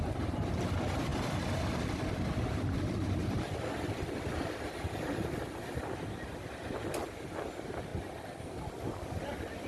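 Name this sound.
machinery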